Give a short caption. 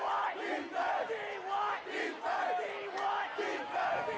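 Many voices of football players and spectators shouting and yelling at once, loud and continuous, with no single speaker standing out.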